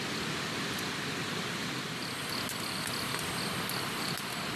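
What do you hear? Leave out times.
Wood fire crackling under a frying pan of simmering oden.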